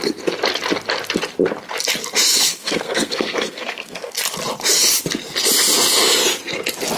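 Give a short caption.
Close-miked eating of noodles.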